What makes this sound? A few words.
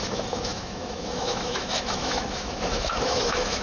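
hands handling hose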